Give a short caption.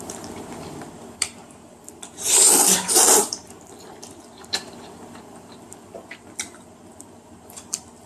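Instant ramyun noodles slurped off chopsticks.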